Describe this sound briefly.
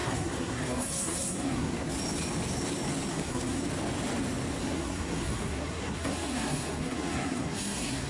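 Loaded autorack freight cars rolling past at close range: a steady rumble of steel wheels on rail, with faint high wheel squeal now and then.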